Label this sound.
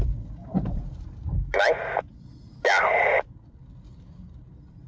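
radio scanner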